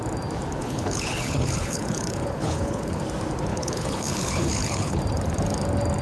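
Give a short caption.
Shimano Stella 2500 spinning reel being cranked on a retrieve: a steady low whir of its gears, with a few sharp clicks.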